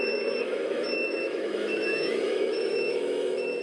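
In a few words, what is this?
RC truck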